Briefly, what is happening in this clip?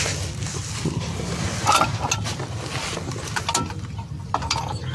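Scattered metal clicks and clinks as a Tata Ace Gold's new clutch disc and pressure plate are handled on an alignment shaft and set onto the flywheel.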